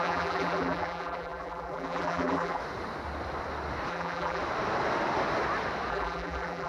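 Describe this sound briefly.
Small Baltic Sea waves breaking and washing up the sand at the water's edge.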